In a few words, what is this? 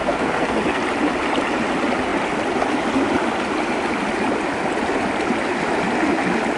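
stream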